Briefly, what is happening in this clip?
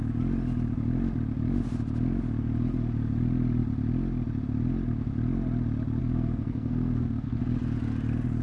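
Suzuki GSX-S1000's inline-four engine running at a steady speed while cruising, an even low drone that holds one pitch with no gear changes.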